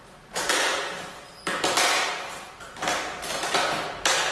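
A black hard plastic equipment case being handled and closed up by hand: about five sharp scraping or clacking sounds roughly a second apart, each fading away quickly.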